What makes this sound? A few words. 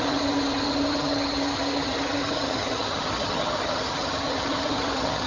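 power saw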